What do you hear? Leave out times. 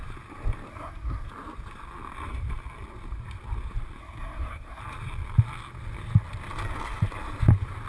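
Snowboard binding straps being handled and buckled: scattered knocks and clicks over a low steady rustle.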